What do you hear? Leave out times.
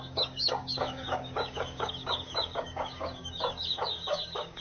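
Mother hen clucking in a steady run of short clucks while her newly hatched chicks peep continuously in high, quick falling notes.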